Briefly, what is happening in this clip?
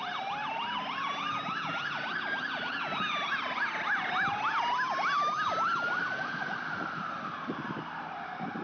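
Two fire truck sirens.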